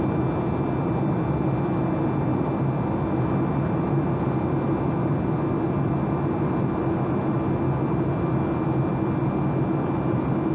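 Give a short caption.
Steady cabin noise inside a Boeing 737 MAX 8 in flight, heard beside its CFM LEAP-1B engine: a constant deep rush of engine and airflow with a faint high whine held steady on top.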